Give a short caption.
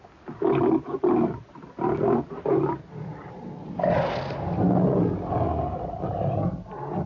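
Roaring like a big cat: a run of short roars.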